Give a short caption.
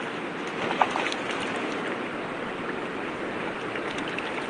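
River water running steadily, an even rushing.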